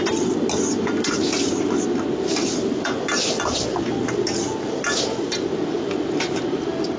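Metal ladle stirring vegetables in a wok, with repeated sharp clinks and scrapes of metal on metal, over the steady rush of a high-flame gas wok burner.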